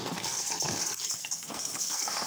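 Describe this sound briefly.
Roasted multani mitti (Fuller's earth clay) chunks being poured into a steel bowl: a dense, continuous rattling clatter of many small hard pieces.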